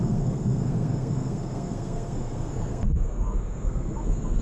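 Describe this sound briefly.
Steady high-pitched insect chorus, a continuous trill held on two pitches.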